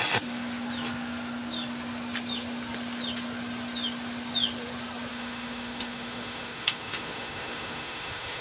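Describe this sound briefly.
Electric arc welding on steel rod.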